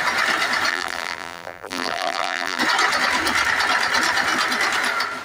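Compact household sewing machine running fast, stitching a straight seam along a blouse tuck with an even, rapid rattle. It stops briefly about one and a half seconds in, runs again, and slows to a stop near the end.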